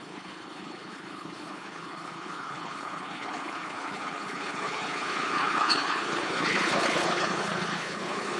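A motor vehicle passing by: a steady engine and road noise that swells to its loudest about six and a half seconds in, then fades.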